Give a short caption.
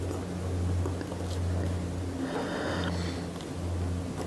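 Small scattered clicks of brass tweezers touching a pocket watch movement's plate and wheels as a gear wheel is fitted onto its pivot, over a steady low hum.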